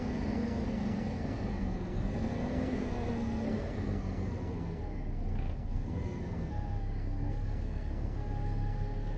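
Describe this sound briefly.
Volvo B7TL double-decker bus heard from inside while on the move: diesel engine, gearbox whine and a loud cooling fan.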